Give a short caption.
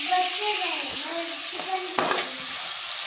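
Chopped onion, capsicum and tomato sizzling in oil and sauce in a non-stick wok while a metal spatula stirs them.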